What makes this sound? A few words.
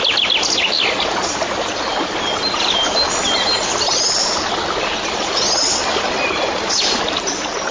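songbirds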